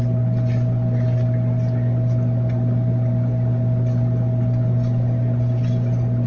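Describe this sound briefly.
A fork scraping and raking the cooked flesh of a roasted spaghetti squash into strands, giving light, irregular scratches and clicks. A steady low hum runs underneath throughout.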